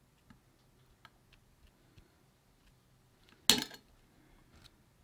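Light scattered ticks and taps from working shisha tobacco into a bowl carved from an apple, with one sharp click just before three and a half seconds in and a fainter one about a second later.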